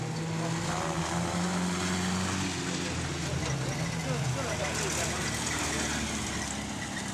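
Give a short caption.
Modstox stock car engines running as the cars lap a dirt oval, the engine note rising and falling as they go round.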